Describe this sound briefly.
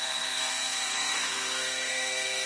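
Electric Class 90 radio-controlled model helicopter in flight: a steady high whine from its motor and rotors, the pitch sliding up and down as it manoeuvres and passes by.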